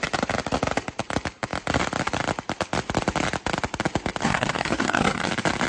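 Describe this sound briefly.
A string of Chinese firecrackers going off.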